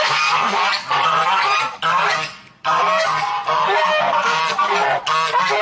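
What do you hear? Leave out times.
A group of domestic geese honking loudly, several calling over one another in a near-continuous din.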